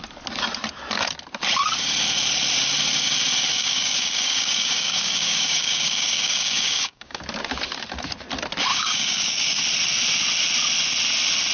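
Cordless drill boring down through a car floor of rubber over aluminium, running steadily in two runs of about five and three and a half seconds, with a sudden stop and a few knocks of handling between and before them.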